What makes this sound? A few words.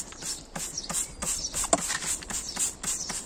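spray bottle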